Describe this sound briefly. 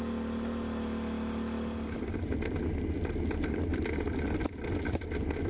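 Can-Am Outlander XMR 850 ATV's V-twin engine running steadily while riding along a rough track.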